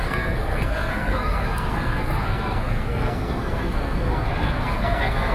National Theater, Taipei - in the square